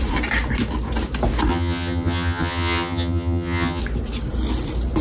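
Plastic tubes of body cream being handled and set down into a storage bin: a few light knocks and rustling, the loudest knock about one and a half seconds in.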